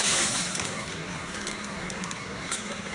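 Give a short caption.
Irregular rustling and crinkling of a plastic piping bag handled while piping cream rosettes, in short bursts, over a steady low hum.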